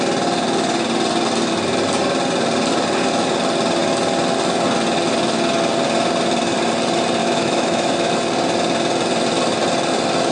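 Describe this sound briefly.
Cine film projector running steadily, a continuous mechanical whirring clatter of its motor and film-advance mechanism.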